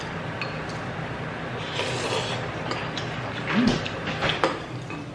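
Eating sounds: light clicks of wooden chopsticks against a ceramic bowl and mouth sounds of eating kalguksu noodles, with a brief hummed 'mm' just before four seconds in, over a low steady hum.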